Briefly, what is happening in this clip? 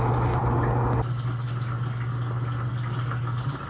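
Dishwasher wash pump running with a steady low hum while spray jets pelt water against the rack and the waterproof camera housing inside the tub.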